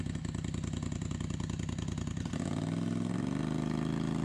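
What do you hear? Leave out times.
Off-road buggy engine revving in repeated throttle bursts as it crawls up a rocky ledge, its pitch rising and falling.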